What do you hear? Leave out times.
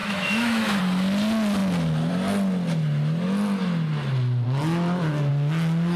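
Rally cars' engines revving hard through a bend one after another, among them a Citroën C2 and a Renault Clio. Each engine's pitch climbs through the gears and drops at the shifts and lifts.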